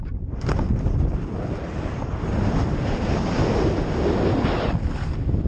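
Wind buffeting the microphone of a first-person camera on a skier moving downhill at speed, mixed with the hiss of skis sliding over snow. About half a second in there is a short drop-out, and the snow noise swells louder around the middle.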